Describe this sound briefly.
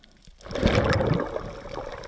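Water sloshing and gurgling around a camera held underwater.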